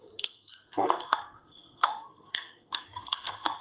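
A series of light clicks and taps as a phone's cardboard box and its accessories are handled and set down, coming closer together near the end.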